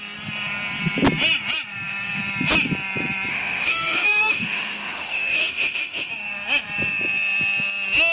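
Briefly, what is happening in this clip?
Traxxas Jato 3.3 nitro RC car's small two-stroke glow engine, fitted with a Traxxas exhaust deflector, revving hard and easing off again and again in high-pitched rising wails as the car is driven. A few sharp cracks are mixed in.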